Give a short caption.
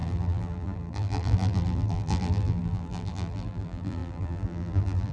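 Peterbilt 520 McNeilus ZR garbage truck's engine running with a low rumble that swells and eases.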